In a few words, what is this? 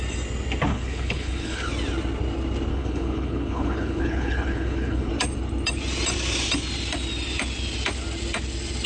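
hammer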